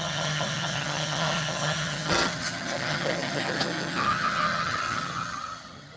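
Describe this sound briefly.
Kia and Land Rover engines revving hard, rising and falling.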